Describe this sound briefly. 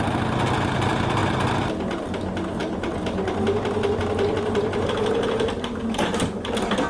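Soft rubbing and clicks of cotton cloth being ironed and cut.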